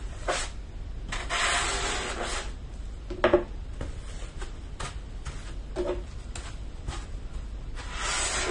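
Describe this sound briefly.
A kitchen knife sawing through a block of dry green floral foam, a scratchy rasping in several stretches, with a few light knocks in between.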